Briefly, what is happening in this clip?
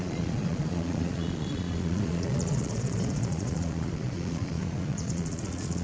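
Steady outdoor background noise, a low rumble and hiss without clear monkey calls.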